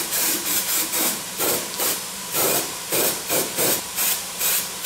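Aerosol can of weld-through primer spraying in short, faint hissing squirts, a little over two a second.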